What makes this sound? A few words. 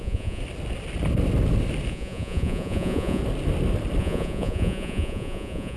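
mountain bike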